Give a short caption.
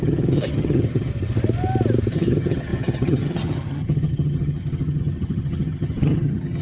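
Dirt bike engine running and revving on a rough trail, its pitch rising and falling as the throttle is opened and closed, with clatter from the bike over the ground.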